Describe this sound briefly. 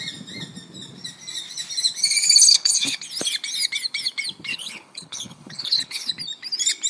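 Kestrels calling.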